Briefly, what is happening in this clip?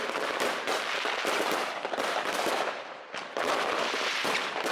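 Fireworks going off: a dense, continuous crackle of many bangs and firecracker pops at once.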